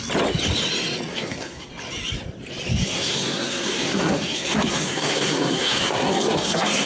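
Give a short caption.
Radio-controlled electric monster trucks racing on dirt.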